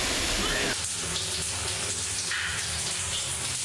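Water pouring and splashing as a steady rush. A waterfall for about the first second, then a shower running in a small tiled cubicle, a little quieter.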